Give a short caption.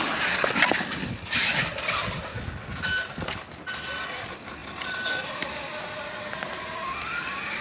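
Traxxas E-Revo Brushless Edition RC truck's electric motor whining up and down with the throttle, its tyres hissing through wet slush.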